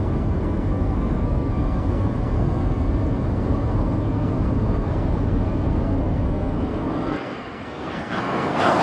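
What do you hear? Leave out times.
Genovation GXE all-electric Corvette at high speed: steady wind and tyre roar inside the cabin.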